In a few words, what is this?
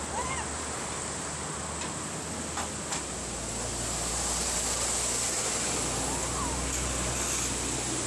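ambience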